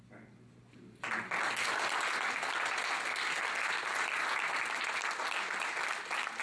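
Audience applauding: many hands clapping break out together about a second in, keep up a dense, steady clatter, and begin to fade near the end.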